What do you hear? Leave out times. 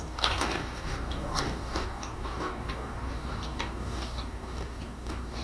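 Close-up chewing and mouth noises of a person eating pull-apart cheese bread dipped in sauce, with scattered short clicks and taps.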